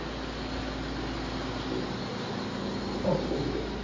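Steady low mechanical hum with a faint background hiss, unchanging through the pause, and a short faint vocal sound a little past three seconds in.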